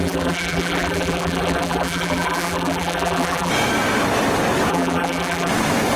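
Southern Railway 630, a 2-8-0 steam locomotive, running under way, heard from inside its cab as a loud, steady rumble and rattle. Brief faint high tones come and go a few times.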